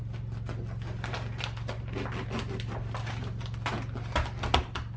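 Knife sawing through the crust of a round bread loaf on a plastic cutting board, with a fine run of crackling crunches. From about four seconds in, a bag of brown sugar is pounded on the wooden table in a series of dull thumps, breaking up the lumps. A steady low hum lies underneath.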